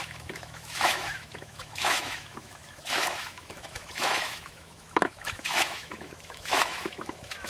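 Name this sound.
water splash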